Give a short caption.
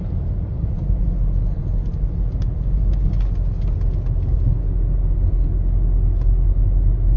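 Steady low rumble of road and engine noise inside a moving car's cabin.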